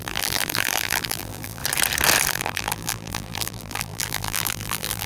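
A foil-lined plastic beef jerky pouch crinkling in the hands as it is torn open across the top, with the loudest rip about two seconds in.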